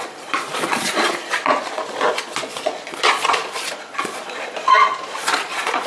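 Cardboard box being unfolded and refolded by hand: irregular crackling, creasing and rustling of the cardboard, with scattered light taps and scrapes.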